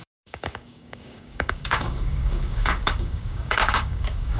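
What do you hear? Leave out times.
Human joints cracking: scattered sharp pops and clicks, a few louder than the rest.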